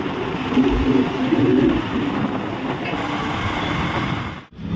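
Wind and road noise from a moving scooter, with the sound of city traffic around it. The noise cuts out suddenly for an instant near the end, then carries on.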